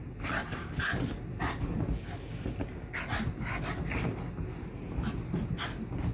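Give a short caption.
Two small dogs, a gray poodle and a tan-and-white dog, play-fighting, making short scattered dog sounds.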